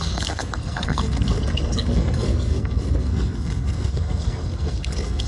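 Steady low rumble of wind buffeting the microphone, with scattered small clicks and ticks over it.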